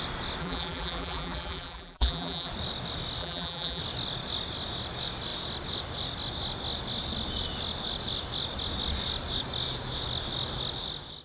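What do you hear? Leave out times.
A chorus of insects singing steadily in a high trill.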